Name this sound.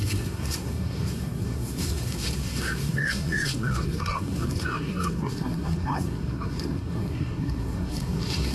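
puppy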